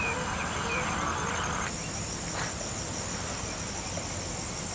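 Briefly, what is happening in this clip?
Steady chorus of insects, a continuous high trill.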